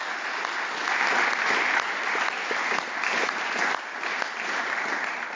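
Audience applauding steadily, with individual sharp claps standing out from the mass of clapping.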